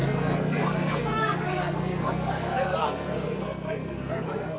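Crowd of men chattering and talking over one another, with a steady low hum underneath that fades out about four seconds in.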